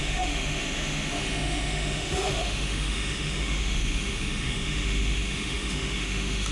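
Steady hum and hiss of engine-room machinery, with a faint thin whine that stops about a third of the way in.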